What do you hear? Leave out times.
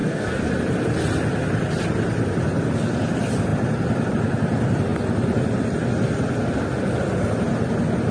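Steady rumble of traffic heard from a slowly moving motor scooter: the scooter's own engine and road noise, mixed with trucks running close alongside in dense traffic.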